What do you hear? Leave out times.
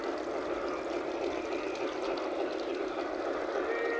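Steady rushing running noise from a garden-scale model railway.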